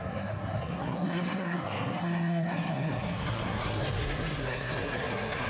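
Lockheed Constellation's four radial piston engines droning in a low fly-past. The drone grows louder over the first couple of seconds, and its pitch sinks as the aircraft goes by.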